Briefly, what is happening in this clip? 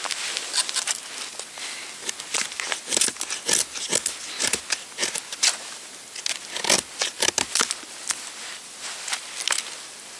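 Fixed-blade knife shaving curls off a split stick of wood to make a feather stick: a run of short, uneven scraping strokes, some sharper and louder than others.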